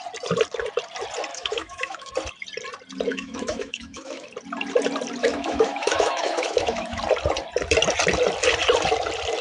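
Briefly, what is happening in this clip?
Water pouring from an upturned glass bottle into water already in a metal cooking pot, splashing and gurgling unevenly as the bottle empties.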